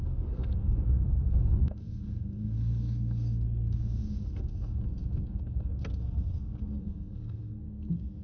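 Engine and road noise heard inside a moving pickup truck's cab: a steady low rumble with a constant hum. It drops abruptly in level about one and a half seconds in, and a few faint ticks come through.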